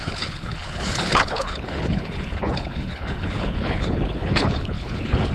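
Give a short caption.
Wind buffeting the camera microphone on a mountain bike as it rolls along a dirt trail, with the tyres on dirt and scattered knocks and rattles from the bike over bumps.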